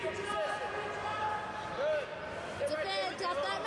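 Spectators shouting during a wrestling match, several voices calling out over one another above a steady crowd murmur.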